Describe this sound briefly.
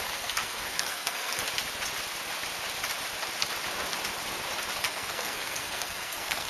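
Heavy hail falling: a dense steady hiss thick with sharp ticks of hailstones striking the ground and nearby surfaces, easing off slowly.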